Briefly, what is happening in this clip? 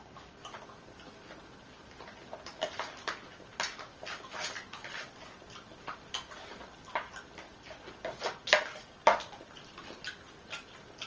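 Tortilla chips crunching as nachos are eaten, in irregular crisp cracks and clicks.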